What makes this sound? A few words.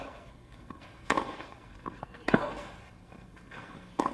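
tennis ball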